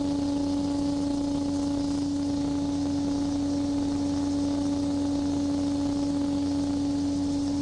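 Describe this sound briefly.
Air-blast mist sprayer's blower fan and engine running at a constant speed while spraying pesticide over rice, a loud, steady hum with a hiss above it.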